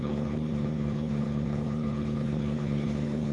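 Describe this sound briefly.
A boat's engine running steadily at constant speed, giving a low, even drone.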